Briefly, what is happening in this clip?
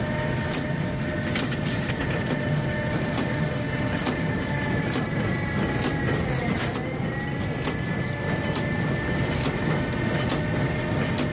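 New Holland small square baler and its tractor running at close range: a loud, steady mechanical din from the pickup and feeder working alfalfa.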